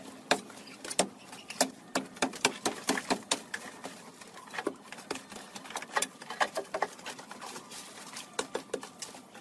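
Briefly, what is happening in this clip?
Dry creeper vines and brush crackling, snapping and rustling as they are torn off a wall by hand, a dense run of irregular clicks and snaps.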